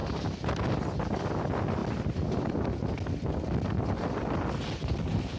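Wind buffeting a microphone held out of a moving passenger train's window, in irregular gusts over the train's steady running noise.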